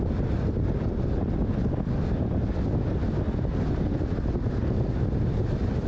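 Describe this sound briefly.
Steady low rumble of wind buffeting the microphone mixed with the road noise of a moving car.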